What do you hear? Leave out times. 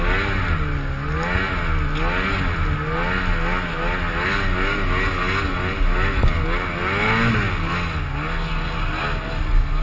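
Snowmobile engine running while riding, with a steady low rumble.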